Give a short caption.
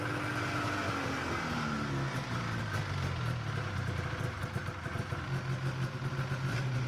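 Old two-stroke snowmobile engine running in the chassis, idling unevenly.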